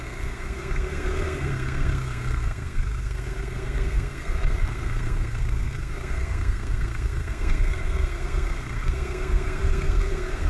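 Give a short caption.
Mini dirt bike's small single-cylinder engine running under way, heard from a helmet-mounted camera.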